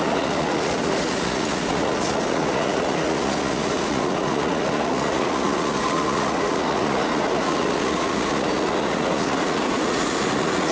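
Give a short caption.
R62A New York City subway train pulling out of a station and running past: a steady loud rumble and clatter of steel wheels on rail.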